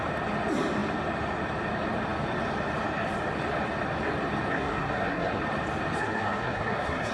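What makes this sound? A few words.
room noise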